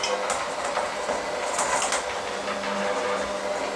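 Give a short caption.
Electric hand mixer running steadily, its beaters churning a mixture in a stainless steel bowl and knocking against the bowl now and then.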